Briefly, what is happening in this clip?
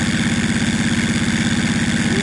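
ATV engine running steadily at low speed, with a fast, even pulse and a steady high whine over it.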